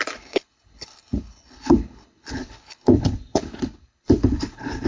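Wooden boards knocked and set down against one another on a stack: a series of sharp wooden thunks, the loudest about two seconds in, then five or so more close together in the second half.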